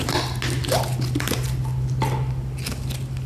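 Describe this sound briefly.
Slime being squeezed, stretched and poked by hand: an irregular run of small sticky clicks and crackles.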